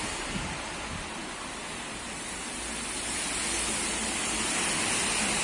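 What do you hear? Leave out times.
Heavy rain pouring down in strong gusting wind, a steady rushing hiss that slowly swells and eases.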